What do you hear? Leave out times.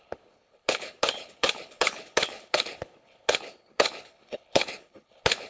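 Rapid-fire pistol shots from a custom Open-division race gun: about a dozen quick strings of several shots each, fired in fast succession, separated by short pauses.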